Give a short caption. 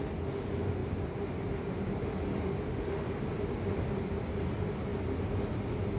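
Hankyu Takarazuka Line train running, heard from inside the car by the doors: a steady rumble of wheels on rails with some clatter.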